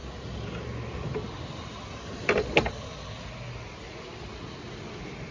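Steady low outdoor rumble, with two quick sharp knocks close together near the middle.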